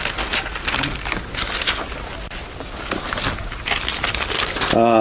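Paper pages of a Bible being leafed through: a run of short rustles and crinkles as the pages turn. A voice comes in near the end.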